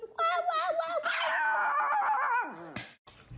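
Chihuahua howling: a loud, wavering, high-pitched call lasting about two seconds that ends in a falling glide.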